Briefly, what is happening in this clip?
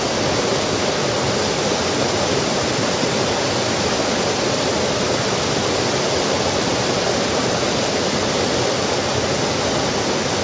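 Small waterfall pouring over a stone ledge into a pool: a steady, unbroken rush of splashing water.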